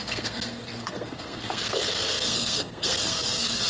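Aerosol can of carburetor cleaner spraying through its straw down the pushrod holes onto the hydraulic lifters to flush out sludge: a steady hiss that starts a little over a second in, with a short break partway through. Before it, a few light clicks of handling.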